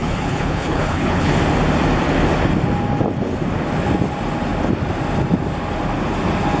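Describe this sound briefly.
Wind buffeting the microphone in gusts over a low steady hum from a passing container ship and the wash of water along its hull.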